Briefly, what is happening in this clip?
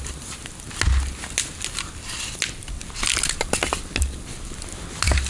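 Logs being handled on a snowy chopping block.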